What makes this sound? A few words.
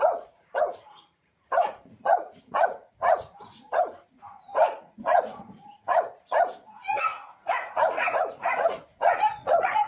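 dog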